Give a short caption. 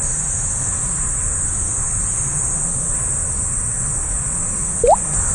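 After a moment of silence, a steady high-pitched chorus of insects sets in over a low rumble.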